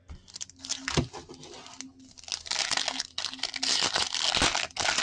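A foil trading-card pack being torn open and crinkled by hand. The crinkling starts softly, gets louder about halfway through, and has one sharp crackle near the end.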